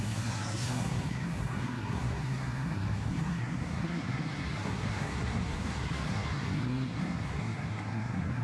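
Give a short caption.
Sports car engines running and accelerating as cars drive off one after another, the engine pitch rising several times over steady road noise.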